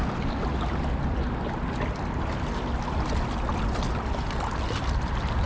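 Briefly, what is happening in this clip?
Wind buffeting the microphone over small waves lapping at the shore: a steady low rumble and wash.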